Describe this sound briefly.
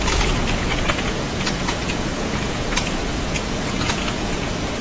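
Typing on a computer keyboard: irregular key clicks as a line of code is typed.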